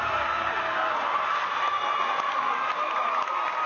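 Crowd cheering and screaming, many high-pitched voices shouting together.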